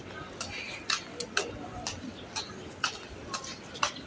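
Footsteps on a paved sidewalk, sharp regular steps about two a second at walking pace, over faint street background.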